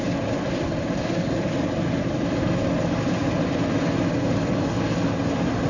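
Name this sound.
combine harvester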